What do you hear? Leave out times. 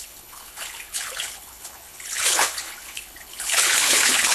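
Water splashing and sloshing as green vegetables are washed in a bamboo basket in a shallow stream.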